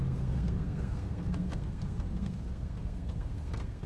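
Steady low rumble of a car moving at road speed, heard from inside the cabin: engine and tyre noise.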